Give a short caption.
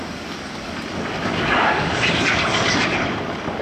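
Diesel articulated dump truck running as it raises its bed to tip a load of rocks.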